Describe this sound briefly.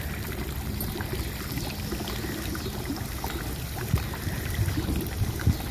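Water from a home-built fountain's PVC pipe jets spraying and pouring into a shallow plastic kiddie pool, a steady trickling splash. A few brief sharper splashes stand out now and then as puppies paw at the water.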